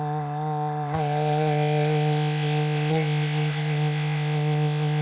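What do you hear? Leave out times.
Farmmac F380 chainsaw, a 72 cc two-stroke copy of the Stihl MS380, running at full throttle while bucking a large log.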